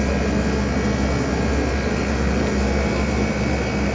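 Steady wind buffeting a phone's microphone, heard as a constant low rumble with a rushing hiss.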